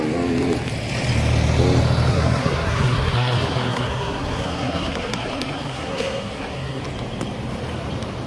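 Road traffic: a car's engine passing close by, loudest about one and a half seconds in and fading slowly after.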